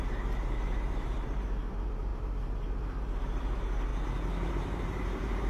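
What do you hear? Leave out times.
Peterbilt 379 truck's diesel engine running at low idle as the truck creeps forward at walking pace, heard from inside the cab as a steady low rumble.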